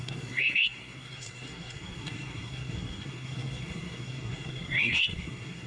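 A person whistling twice, about four seconds apart, each time a quick pair of rising notes: a call to the dog.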